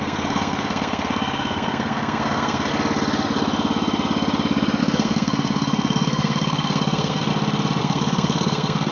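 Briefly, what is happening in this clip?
Woodland Mills HM130MAX bandsaw mill running steadily, engine and blade loud as the sawhead is pushed through a pine log.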